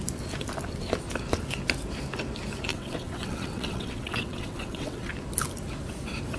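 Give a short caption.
A person chewing soft food up close to the microphone.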